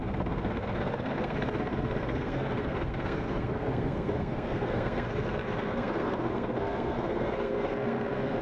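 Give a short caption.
Military transport helicopter of the Mil Mi-8/Mi-17 type flying past, its rotor and turbine noise running steadily and loudly.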